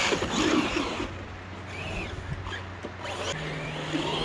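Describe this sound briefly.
Corally Asuga 6S RC buggy's brushless electric motor whining, its pitch rising and falling as the car speeds up and slows, loudest in three bursts of hard driving, over a steady hiss of wind and sand.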